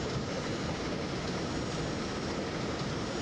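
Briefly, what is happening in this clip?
New York City subway J train running on an elevated steel track, a steady loud rumble of wheels on rails, heard from inside the front car.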